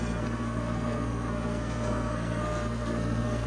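Farm vehicle engine running steadily at constant speed: a low, even drone with a faint steady whine over it.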